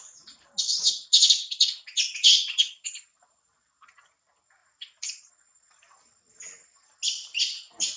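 Short bursts of high-pitched, squeaky chirping animal calls in two clusters: a quick run in the first three seconds and another about seven to eight seconds in. A faint, thin, steady high tone runs underneath.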